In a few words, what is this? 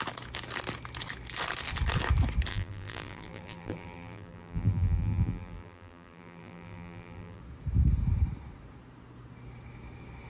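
card pack wrapper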